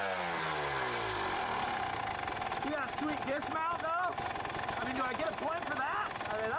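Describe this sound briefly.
Dirt bike engines revving up and down in repeated throttle blips as the bikes are ridden over a log obstacle.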